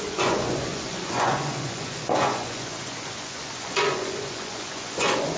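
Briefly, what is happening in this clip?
Steady rain-like hiss.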